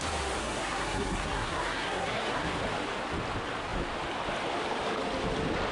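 Whitewater rapids rushing around an inflatable kayak, a steady wash of moving water with wind noise on the microphone.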